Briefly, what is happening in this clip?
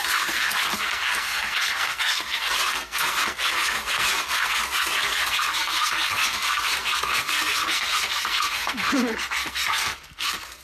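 A cat digging and scratching in a litter tray of pellet cat litter: rapid, gritty scraping and rattling of granules.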